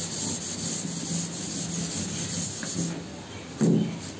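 Whiteboard being wiped clean, a soft, steady rubbing across the board. A single sharp knock near the end.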